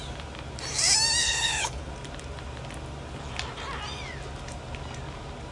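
Young kitten mewing: one loud, drawn-out cry that rises and falls about a second in, then a faint short mew about four seconds in, over a steady low hum.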